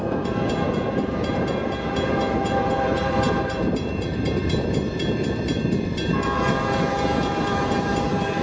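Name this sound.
train horn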